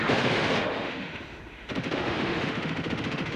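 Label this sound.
gunfire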